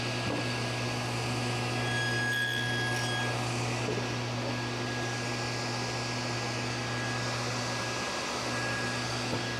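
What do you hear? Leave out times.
Table saw running steadily while a wide wooden panel is pushed along the fence over the blade, cutting a tenon shoulder deeper in another pass. A few light knocks of the panel and hands against the saw.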